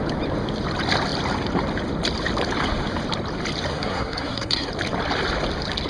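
Wind buffeting the microphone over water lapping at a kayak's hull, with one low bump near the start.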